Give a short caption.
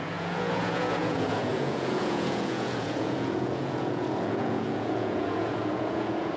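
A field of dirt-track stock cars and trucks racing by under power, their engines mixing into one loud noise.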